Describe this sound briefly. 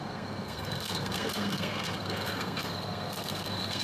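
Paper wrappers rustling and crinkling with light clicks over a steady kitchen hum that carries a faint high whine.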